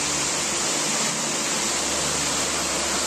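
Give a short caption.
Water pouring over a small stepped river weir into a rocky pool, a steady, full rush of falling water.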